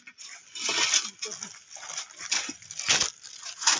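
Dry bamboo leaves and twigs crackling and rustling irregularly, with a few sharp snaps and clicks, as they are disturbed by hand, stick and feet.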